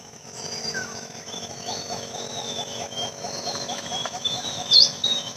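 Birds chirping and calling over a steady, high insect drone. A run of about a dozen quick, low, evenly spaced notes comes in the middle, and one louder upswept call sounds near the end.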